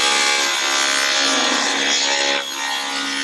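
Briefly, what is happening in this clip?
Table saw ripping a thin triangular strip from a wooden lath.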